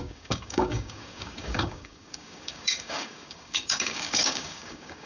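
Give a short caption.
Metal wrench clinking and knocking against brass pipe fittings.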